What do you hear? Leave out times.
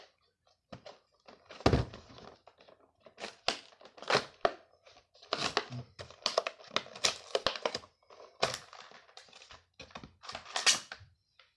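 Action figure's clear plastic blister pack and cardboard backing card being pulled apart and handled.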